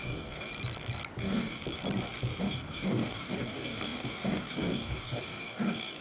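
Two Cavalier King Charles Spaniels play-fighting, making short growls and grunts about two or three times a second, with one sharp click about a second in.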